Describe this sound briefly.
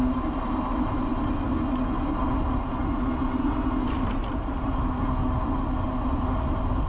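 A vehicle running with a steady mechanical hum and rumble.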